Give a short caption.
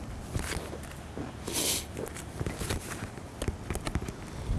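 An oyster shell handled and worked over with a small hand tool: irregular sharp clicks and scrapes.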